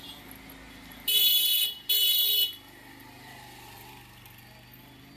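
A vehicle horn honks twice in quick succession, each blast a little over half a second long, over steady street traffic noise with a low engine hum.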